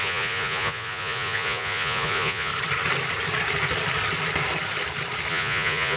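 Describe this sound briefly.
Bath tap running into a filling bathtub: a steady rush of pouring water, with a hand holding a bubble bar in the stream.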